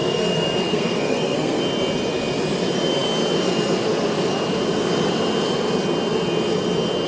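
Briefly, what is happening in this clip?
Twin rear-mounted turbofan engines of a business jet running at low taxi power: a steady jet noise with a high whine held throughout.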